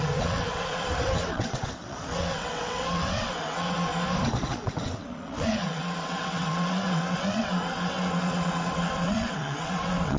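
Four Apex Racing Hornet 2306 brushless motors of a 5-inch FPV quadcopter hovering just above the ground, heard through the quad's onboard camera: a steady whine that wavers up and down in pitch with small throttle corrections. It drops away sharply at the very end as the quad sets down with the throttle still on.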